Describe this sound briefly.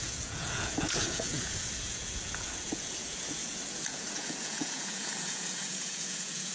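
Baitcasting reel being cranked to bring in a cast lure: a steady soft hiss with scattered faint clicks and taps.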